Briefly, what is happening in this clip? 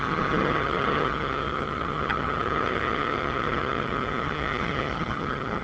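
Ocean swell breaking and washing over a rock ledge, a steady rushing of surf with wind buffeting the microphone.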